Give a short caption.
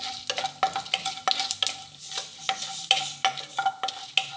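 Wooden spatula stirring and scraping lentils and seeds frying in oil in a nonstick kadai, over a steady sizzle.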